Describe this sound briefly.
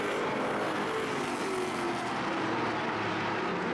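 Several Super Street stock car engines racing together on a paved oval, loud and continuous, their pitch rising and falling again and again as the cars lift and accelerate through the turns and pass by.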